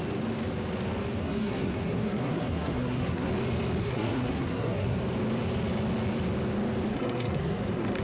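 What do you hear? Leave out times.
Classic MV Agusta racing motorcycle's multi-cylinder four-stroke engine running at a steady idle.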